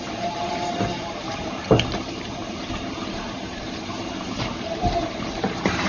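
Pot of beans boiling on a gas stove: steady bubbling, with a sharp knock about one and a half seconds in.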